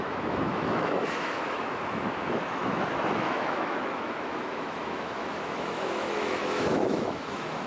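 Urban road traffic: a steady wash of passing cars, swelling a little about six and a half seconds in, with a faint steady engine hum under it in the second half.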